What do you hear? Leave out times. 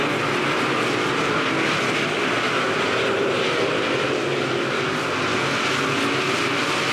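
Dirt late model race cars running laps on a dirt oval, their V8 engines making a steady, continuous sound with no single pass standing out.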